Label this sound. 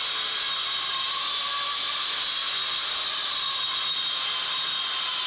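hiss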